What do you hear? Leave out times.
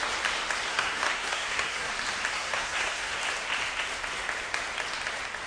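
Audience applauding.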